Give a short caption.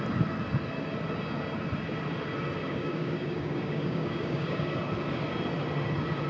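Airbus A350-1000's twin Rolls-Royce Trent XWB turbofans at takeoff power during the takeoff roll and rotation.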